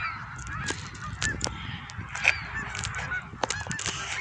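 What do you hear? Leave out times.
A large flock of Canada geese honking continuously, many calls overlapping one another.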